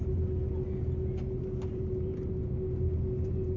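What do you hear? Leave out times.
Cabin noise of an Airbus airliner rolling out on the runway just after touchdown, spoilers up. A loud low rumble of engines and wheels slowly eases as the aircraft slows.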